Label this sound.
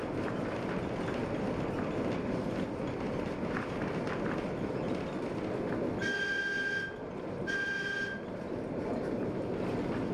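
streetcar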